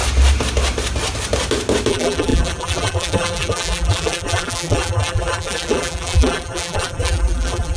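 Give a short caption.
Shaving brush swirling and scrubbing thick shaving-soap lather over the face: a steady run of soft wet crackling and bristle rubbing, with the odd louder stroke.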